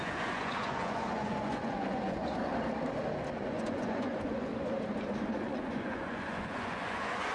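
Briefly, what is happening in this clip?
Tatra trams running past on the tracks amid steady road traffic.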